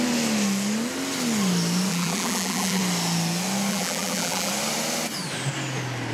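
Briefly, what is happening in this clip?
Limited Pro Stock pulling tractor's turbocharged diesel engine at full throttle under load down the track, with a rising turbo whistle as it spools up. Later in the run the engine speed dips and recovers several times as the sled bears down.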